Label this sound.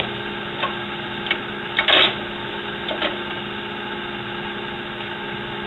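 room tone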